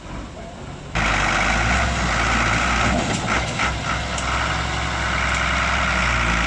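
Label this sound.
vehicle engine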